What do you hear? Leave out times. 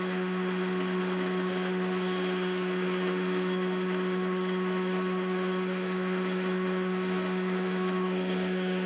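Motor-driven key-duplicating machine running with a steady hum, its cutter wheel milling a brass KW1 key blank while the original key is traced.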